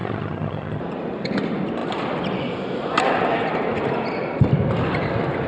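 Badminton rally: sharp racket strikes on the shuttlecock every second or two over the steady hum of an indoor arena. A dull thud about four and a half seconds in is the loudest sound.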